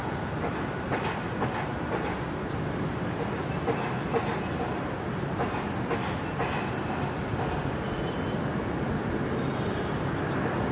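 Airbus A330-300 jet airliner taxiing in the distance: a steady rumble with scattered small clicks and knocks.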